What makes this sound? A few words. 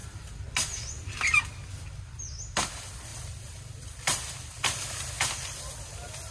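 chopping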